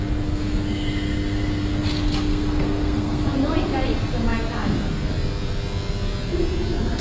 Madrid, CaixaForum - lights over ticket office
(binaural) walking around one of the floors. the space is filled with sound of buzzing fluorescent lamps. very dense grid of imposing buzz. there is no place on the floor where you can escape it. wonder if the employees notice it and if it bothers them.